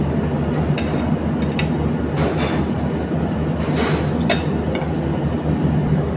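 Steady low machine hum of kitchen equipment, with a few light clinks and a short scrape of metal serving tongs on a ceramic plate. The sharpest clack comes just under four and a half seconds in.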